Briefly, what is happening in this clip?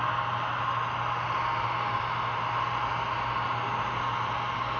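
Model Santa Fe F7 diesel locomotives and a train of express cars rolling past on the layout track, a whirring, rattling running noise over a steady low hum.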